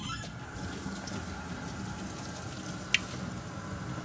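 Steady whir and hiss of workshop background noise with a faint steady whine, and one sharp click about three seconds in from hand work on a disassembled automatic transmission.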